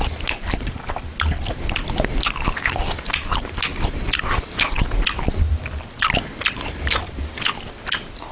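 Close-miked chewing of japchae glass noodles: a string of sharp, wet mouth smacks and clicks, a few a second, irregular.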